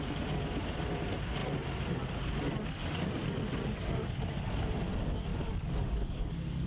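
A vintage pre-war saloon car's engine running with a low, steady sound as the car drives past.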